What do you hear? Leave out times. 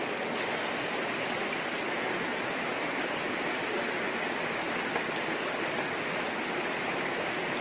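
Shallow stream running over rocks.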